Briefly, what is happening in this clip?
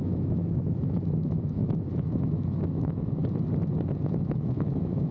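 Steady wind rush on the microphone of a camera riding on a moving KTM 390 Adventure motorcycle, with a low, even drone underneath.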